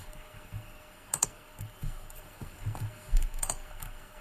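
Computer mouse clicks, scroll-wheel turns and keyboard shortcut presses (Alt-click, Ctrl+E) at irregular intervals, with a few low thumps, the loudest a little after three seconds.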